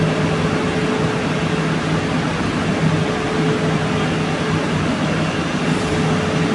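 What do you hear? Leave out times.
KTM ETS Platinum electric multiple unit pulling away from a standstill: a steady electrical hum.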